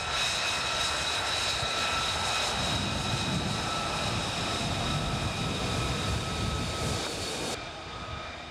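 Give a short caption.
F-35A Lightning II's Pratt & Whitney F135 turbofan running at low power with the jet on the runway: a loud, steady jet whine of several high tones over a rumble.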